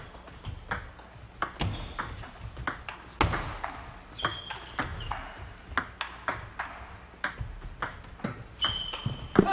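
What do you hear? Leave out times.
Table tennis rally.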